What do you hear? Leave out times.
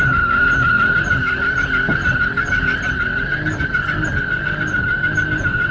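A car drifting: tyres squeal steadily over an engine held at high revs, its pitch wavering up and down.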